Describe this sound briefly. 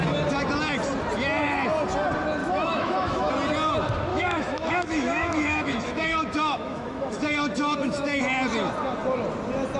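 Several people talking and shouting at once, the overlapping voices of coaches and spectators echoing in a sports hall.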